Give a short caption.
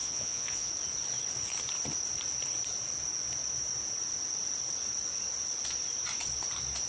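Insects shrilling in one steady, unbroken high-pitched drone.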